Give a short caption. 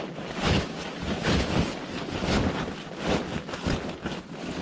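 Nylon tent flysheet rustling and flapping in irregular bursts as it is dragged and draped over the tent, mixed with wind buffeting the microphone.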